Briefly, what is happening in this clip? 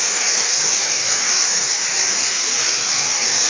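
Waterfall pouring down a rock face, heard from right beside the falling water: a loud, steady rush of water with no let-up.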